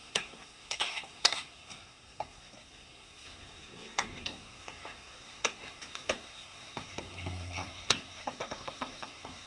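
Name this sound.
cookware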